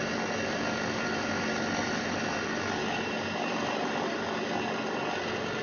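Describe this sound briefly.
Milling machine cutter machining a channel in a steel block: a steady, dense cutting noise over a constant spindle hum.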